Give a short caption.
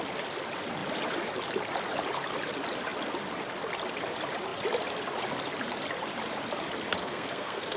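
Creek water rushing steadily over and through a plastic gold-prospecting sluice box set in the stream, the sluice running well.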